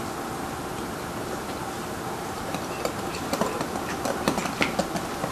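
Flour being poured from a small glass bowl into a glass mixing bowl holding a wire whisk. Faint, irregular light clicks of glass and the whisk's wires against the bowl start about three seconds in.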